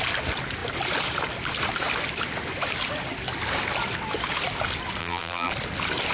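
Shallow sea water lapping and sloshing, with a crackle of small splashes and wind buffeting the microphone, and a faint distant voice about five and a half seconds in.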